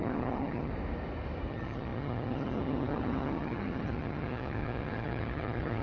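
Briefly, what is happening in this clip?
A train passing close by.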